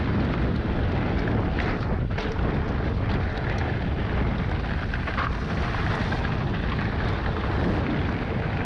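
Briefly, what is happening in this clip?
Wind buffeting the microphone over the rumble of fat tyres on a dirt trail as a Salsa Bucksaw full-suspension fatbike descends at speed, with a few sharp knocks from the bike over bumps.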